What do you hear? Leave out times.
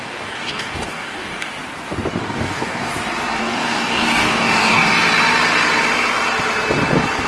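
A diesel double-decker bus driving past close by.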